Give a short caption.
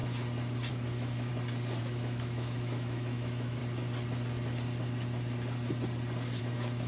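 A steady low hum, with a few faint rustles and scrapes from a cat rummaging with its head inside an empty cardboard can box.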